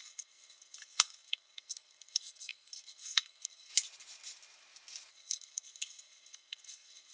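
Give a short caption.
A small sheet of origami paper being folded and creased between fingers: quiet, irregular crisp crinkles and snaps of paper.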